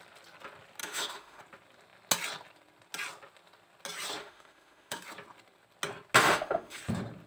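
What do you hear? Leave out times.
A spatula scrapes and stirs a thick bhuna masala around a metal karahi in many irregular strokes, over a steady sizzle of frying.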